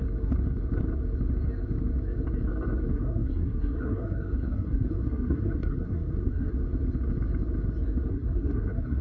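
A historic train running along the line, heard from on board: a steady low rumble with a few faint clicks.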